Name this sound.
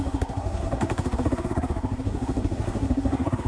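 motorcycle engine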